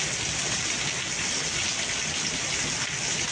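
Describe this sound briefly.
Steady rain falling on muddy ground and trees, fairly soft, with faint drop taps.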